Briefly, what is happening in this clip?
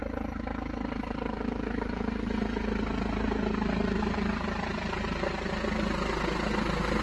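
Airbus H145 twin-turbine helicopter flying over on its landing approach.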